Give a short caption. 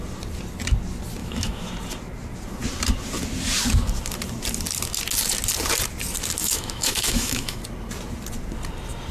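Trading cards being flipped and slid through a person's hands one after another: faint, irregular rustles and light card-on-card clicks.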